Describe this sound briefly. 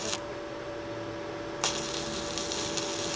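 Electric arc welding on a DKW classic car's broken exhaust.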